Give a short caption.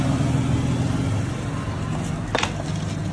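Several sharp metallic clicks and clinks as motorcycle clutch parts (pressure plate, hub and basket) are handled and rinsed with oil over a basin, over a steady low workshop hum.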